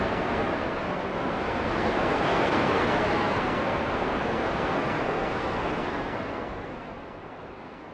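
Steady wash of ocean surf breaking on a beach, swelling slightly and then fading out near the end.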